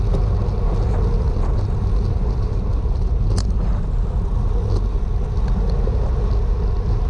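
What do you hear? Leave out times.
Wind buffeting the microphone of a bicycle-mounted action camera during a road race at speed: a heavy, steady low rumble.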